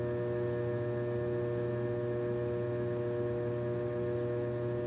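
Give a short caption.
Electric potter's wheel motor humming steadily as the wheel spins.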